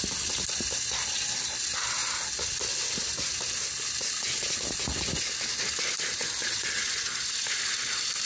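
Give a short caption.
Two battery-powered Thomas & Friends toy engines pushing head to head on plastic track, stalled against each other. Their motors run with a steady high whir, and their wheels click and hiss as they spin on the track.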